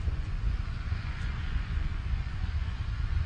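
Steady low rumble of a Falcon 9 rocket's nine Merlin 1D first-stage engines during ascent, heard from the ground.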